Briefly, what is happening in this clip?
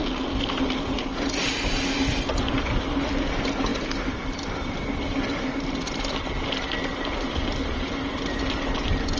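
Heavy bicycle's tyres rolling on the road with a steady low drone, over rumbling wind on the microphone. The drone is the sound of a bike that does not roll easily.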